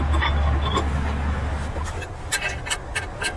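Small metal clicks and scrapes as a steel splitting wedge is handled and bolted onto a tree-felling head with an Allen key. The clicks come singly at first, then faster in a short run in the second half, over a low steady hum that fades about halfway through.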